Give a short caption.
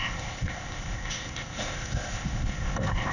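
Soft eating and handling noises of boiled sweetcorn cobs being chewed and turned in the hands, with scattered light knocks and crackles.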